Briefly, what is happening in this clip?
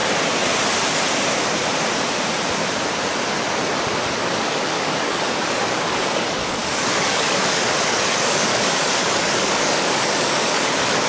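Steady hiss and wash of ocean surf breaking along a sandy beach.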